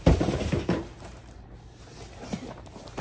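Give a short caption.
Heavy cardboard shipping box being handled and wrestled open.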